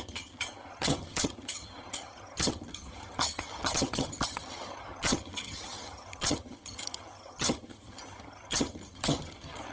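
Gunshots fired in a string at a pane of bulletproof glass: about a dozen sharp cracks at uneven gaps of roughly a second, some in quick pairs, each with a short ring.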